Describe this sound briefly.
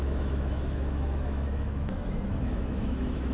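Bus engine running with road noise, heard from inside the moving bus.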